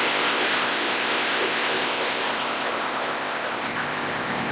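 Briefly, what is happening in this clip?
Waterfall cascading down a rock face into a pool.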